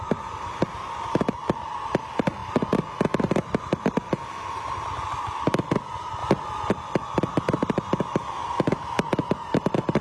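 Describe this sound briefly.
Fireworks display.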